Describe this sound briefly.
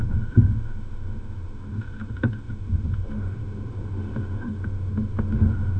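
Kayak paddle strokes splashing steadily, with water rushing along the hull as the kayak is paddled fast through chop.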